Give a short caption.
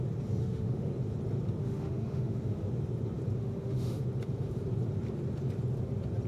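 Steady cabin noise inside an Airbus A340-300 airliner on final approach: its four CFM56 engines and the airflow over the airframe make an even, low rumble.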